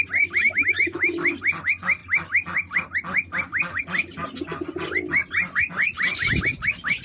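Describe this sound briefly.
Cockatiels calling in a fast, steady run of high chirps, broken by short pauses.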